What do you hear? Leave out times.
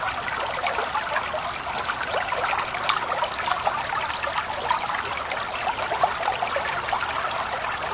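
A small stream babbling and trickling steadily, an even splashing water sound with no change throughout.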